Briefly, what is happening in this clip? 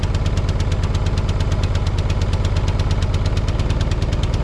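MTD four-stroke engine on a Lawnflite rotary lawnmower running steadily after a pull start. Its throttle is not working: the cable moves at the handle lever but not at the engine end.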